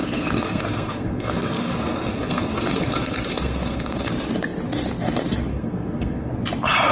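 A man breathing hard through his open mouth, with wet mouth and chewing noises, against the burn of extremely hot chili wings. One louder breath near the end.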